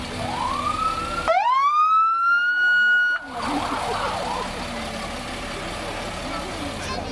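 Fire truck siren sounding a short blast: a first softer rising wail, then a loud wail that sweeps up, holds one steady pitch for about two seconds and cuts off suddenly.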